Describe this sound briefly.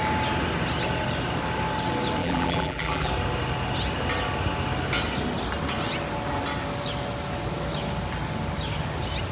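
Wind chimes ringing softly, long held tones with scattered lighter strikes.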